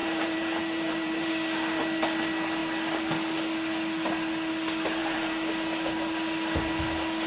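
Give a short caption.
A 1988 Numatic Henry HVR200 canister vacuum cleaner running steadily on its freshly fitted carbon brushes, which it is bedding in, with a steady motor tone over the rush of suction as the floor tool is worked over a laminate floor.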